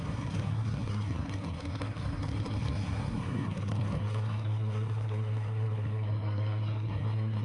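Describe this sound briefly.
A drag car's engine note rises as it runs away down the strip. After a sudden cut, a Chevy II Nova drag car's engine idles loudly and steadily close up, with a deep, even rumble for the rest of the time.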